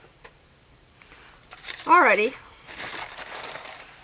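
A short spoken "uh", then about a second of paper rustling as the notebook pages are lifted and moved.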